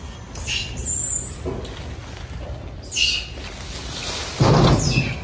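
A young macaque lands with one sudden thump on a wooden board roof about four and a half seconds in. A few faint high chirps come before it, and a small click follows.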